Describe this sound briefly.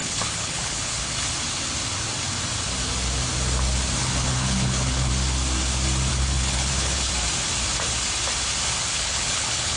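A mookata grill-and-broth pan hissing and sizzling steadily as pork slices cook on its hot dome.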